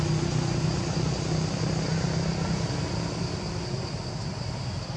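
A low, steady engine drone that slowly fades away.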